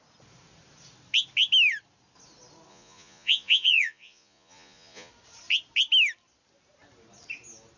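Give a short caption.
Red-whiskered bulbul calling.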